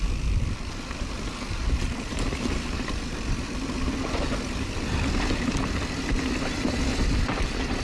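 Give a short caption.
Mountain bike descending a rough dirt bike-park trail, with wind buffeting the microphone, tyres rolling on dirt, and the bike rattling with frequent sharp clicks and knocks.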